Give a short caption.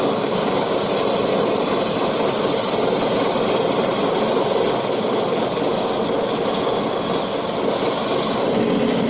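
Benchtop drill press running, spinning a wooden cylinder pressed against sandpaper glued to a flat board to sand it straight and true.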